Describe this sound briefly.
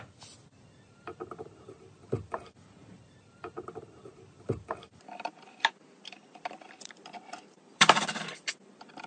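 Small clicks, taps and scrapes of 5 mm LEDs being pushed into the holes of a perforated prototyping circuit board while the board is handled.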